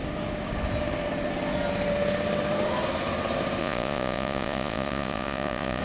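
A motor vehicle's engine running steadily, a low continuous hum with a faint held tone over it.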